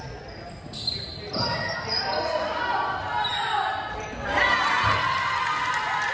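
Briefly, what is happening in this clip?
Basketball bouncing on a hardwood gym floor, with voices calling out, echoing in a large gym.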